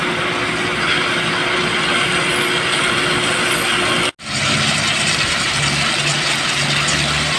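Steady low background rumble with a faint hum, dropping out for an instant about halfway through where the recording is cut.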